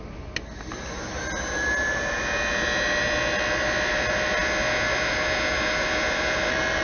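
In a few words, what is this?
power tool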